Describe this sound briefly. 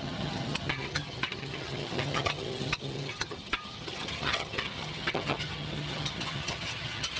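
Hot oil bubbling and sizzling hard in a wok over a charcoal fire, a steady hiss peppered with many sharp crackles and pops.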